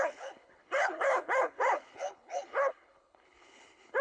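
Dog barking in quick runs of short barks, about three a second, with a pause of about a second before three more barks near the end.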